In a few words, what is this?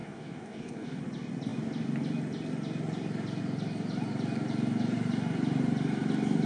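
engine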